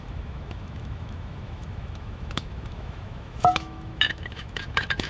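A stainless-steel thermos and its metal cup clink together sharply about three and a half seconds in, with a brief metallic ring. A quick run of clicks and rattles follows as they are handled. Under it, an open campfire crackles with occasional sharp pops.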